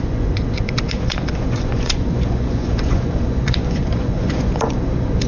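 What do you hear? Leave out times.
Small plastic parts and a screwdriver clicking and tapping as a 30 mm cooling fan is screwed onto a 3D-printed fan shroud with plastite screws.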